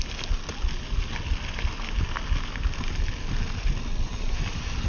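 Mountain bike ridden at speed over a dirt trail: tyres rumbling on the dirt, and the bike rattling with scattered light clicks. Wind buffets the microphone in uneven low gusts.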